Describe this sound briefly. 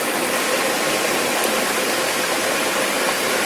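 Steady rush of water flowing over rocks in a stream.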